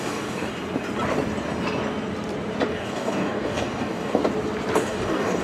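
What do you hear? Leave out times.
Passenger train cars rolling past on the rails, with steel wheels clacking and knocking over the track.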